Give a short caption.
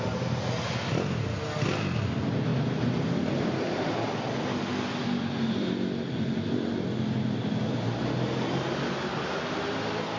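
Pit bike engines revving up and down as the bikes accelerate out of and slow into corners, the pitch rising and falling again and again.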